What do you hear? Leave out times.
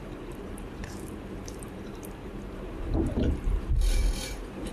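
Eating sounds: soft, wet squishing and chewing of rice, sardines and green beans.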